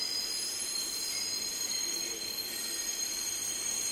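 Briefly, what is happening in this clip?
New York City subway train braking, its steel wheels squealing on the rails in several high, steady tones that come and go and overlap, over the rumble of the moving cars.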